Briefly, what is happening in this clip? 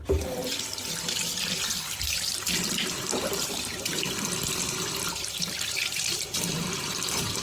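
Water running steadily from a bathroom tap into the sink.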